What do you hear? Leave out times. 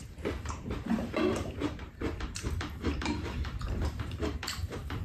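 Close-up eating sounds: slurping soup and chewing, with spoons and chopsticks clicking against the bowls.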